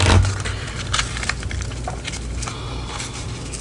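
Book-page paper being folded and creased with a bone folder: a short, loud scrape of paper just after the start, then faint rustling and light taps as the fold is pressed flat by hand.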